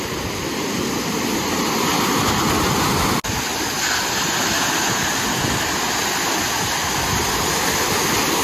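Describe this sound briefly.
Ocean surf washing in, swelling and easing in waves, with wind buffeting the microphone.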